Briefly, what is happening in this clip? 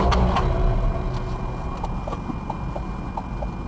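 Low road and engine rumble of a car driving, heard through a dashcam microphone, starting abruptly.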